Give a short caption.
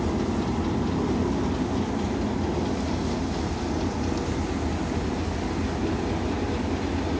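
Engine-driven paddy threshing machine running steadily: a constant engine drone under a dense, even rattle.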